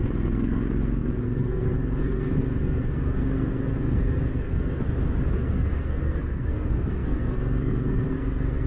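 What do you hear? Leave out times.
Royal Enfield Interceptor 650's parallel-twin engine and exhaust running at a steady cruise, heard from the rider's seat with wind rushing over the microphone. The engine note holds level, with no revving.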